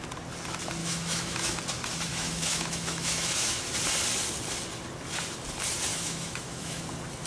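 Dry fallen leaves rustling and crackling in irregular bursts as a crossbow-shot deer kicks and thrashes in the leaf litter. The rustling is loudest about two and a half to three and a half seconds in.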